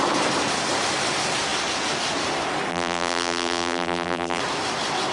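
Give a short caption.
Metal-spinning lathe running with a large sheet-metal dish on its spindle.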